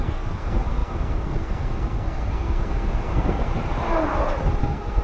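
Wind rushing over the microphone and the ridden motorcycle's road and engine noise, as a loaded semi-trailer truck passes the other way, its sound briefly swelling about four seconds in.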